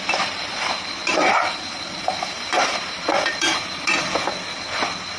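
Long metal spoon stirring duck and greens in an aluminium pot, with a run of clinks and scrapes of metal on metal over a steady frying sizzle. The loudest scrape comes about one and a half seconds in.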